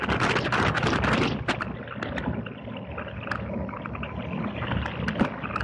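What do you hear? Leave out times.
Onboard sound of a small electric race car at speed on a wet track: a loud, splashy rush of wind and tyres on water, with many sharp clicks and rattles.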